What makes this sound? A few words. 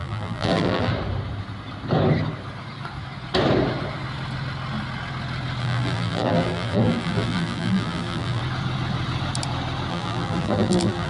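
dump truck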